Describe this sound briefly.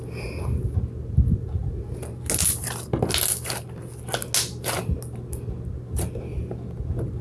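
Slime squeezed and poked between fingers, giving irregular sharp clicking pops that come in clusters with short pauses between them.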